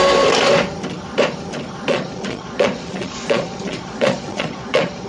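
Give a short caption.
Epson EcoTank L3211 inkjet printer taking in a sheet of holographic vinyl: faint rustling and a sharp click as the sheet is set in the rear feed.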